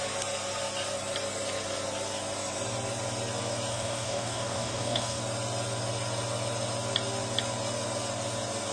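Two-stage rotary vane vacuum pump running steadily, a continuous mechanical drone. A low hum grows louder about two and a half seconds in and eases near the end, with a few faint clicks.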